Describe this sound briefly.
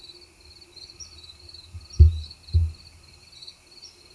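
Field insects chirping in a quick, even pulse over a quiet outdoor background.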